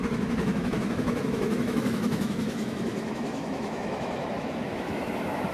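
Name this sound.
steam train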